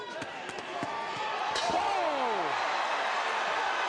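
Punches landing as a few sharp impacts in the first two seconds. Then the arena crowd's noise swells as a boxer is knocked down, with a commentator's shout of "Oh!" about halfway through.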